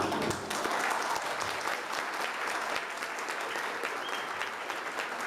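Crowd applauding, a dense patter of many hands clapping that swells in the first couple of seconds and then carries on steadily.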